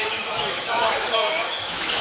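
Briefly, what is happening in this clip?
A basketball bouncing on a hardwood gym floor during play, under a continuous din of spectators' and players' voices in a gymnasium.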